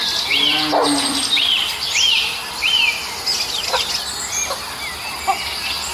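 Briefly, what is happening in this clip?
Roosters crowing several times.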